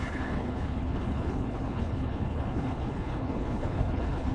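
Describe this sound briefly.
Steady road and engine noise inside a van's cabin at highway speed.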